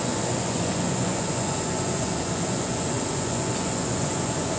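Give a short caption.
MTR Tsuen Wan Line electric train braking to a stop at a station platform, heard from inside the car.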